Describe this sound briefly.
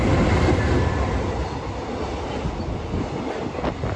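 A freight train of empty container flatcars rolls past close by, its wheels clacking rhythmically over the rail joints.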